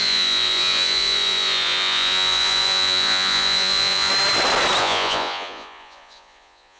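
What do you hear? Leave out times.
The X550AIOP quadcopter's motors and propellers running loud and steady with a high whine, heard through the FPV downlink audio.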